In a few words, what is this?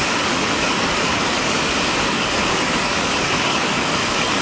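rain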